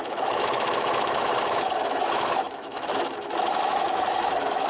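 Electric sewing machine stitching through layers of fabric in two runs, the first about two and a half seconds long, then a short pause and a second run. It is backstitching to lock the seam.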